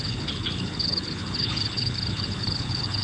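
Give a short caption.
Night insects chorusing in a steady, fast-pulsing high trill over a low rumble, with a few faint clicks.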